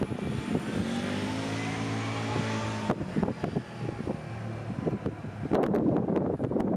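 Intercity train hauled by a DB Class 101 electric locomotive running away into the distance: rolling noise with a humming whine that falls in pitch and fades. Near the end, a burst of rumbling noise with clicks.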